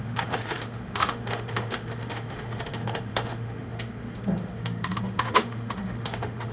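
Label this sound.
hand tools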